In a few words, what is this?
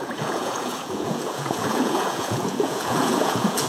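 river water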